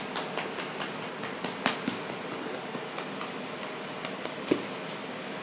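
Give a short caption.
A hand patting and stroking a cat's fur, giving irregular light clicks and soft rustles.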